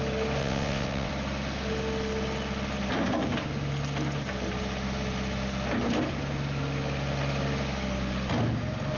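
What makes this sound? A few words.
skid steer loader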